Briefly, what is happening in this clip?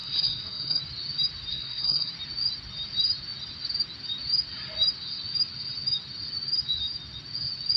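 Crickets chirping steadily at night in a dense, rapid, high-pitched pulsing chorus.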